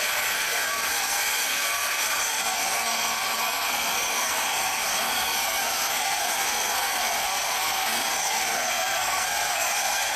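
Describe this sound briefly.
Handheld hair dryer running steadily, blowing wet acrylic paint across a canvas in a Dutch pour: a constant rush of air with a low motor hum.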